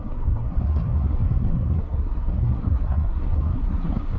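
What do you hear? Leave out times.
Steady road noise inside a moving car: a low rumble of engine and tyres on the road.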